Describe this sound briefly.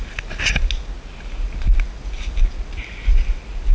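Footsteps through leafy forest undergrowth.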